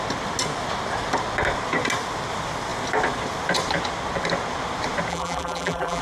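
A small metal hand tool clicking and scraping against an aluminium trim rail and the putty under it as it digs for the fasteners: a scattered series of short, sharp ticks over a steady background hiss.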